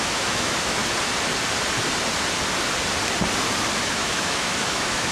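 Steady, even hiss with no change in level, and one faint click about three seconds in.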